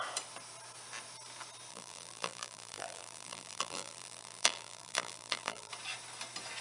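Scattered small clicks, taps and rustles of hands working on electrical wiring and refitting an electrical box cover, over a steady low hum. A sharper click comes a little past halfway.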